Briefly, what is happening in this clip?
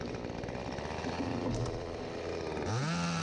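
Chainsaw engine running.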